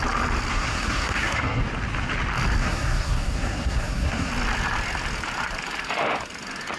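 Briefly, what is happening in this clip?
Mountain bike riding down a bike-park trail: wind rushing over the camera's microphone, tyres on dirt and the bike's chain and frame rattling, with a few sharp knocks from bumps.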